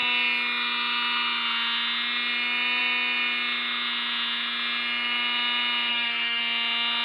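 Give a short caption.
O.S. .28 two-stroke glow (nitro) engine of a 1980 GMP Cricket RC helicopter running steadily in a low hover.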